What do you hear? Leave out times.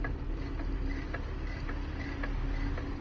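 Riding noise from a bicycle on a paved trail: a steady low rumble of wind on the bike-mounted camera's microphone and tyres on asphalt.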